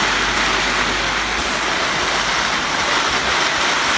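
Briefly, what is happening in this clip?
Salomon alpine skis sliding downhill over groomed snow, a steady hiss and scrape, with wind rushing over the microphone.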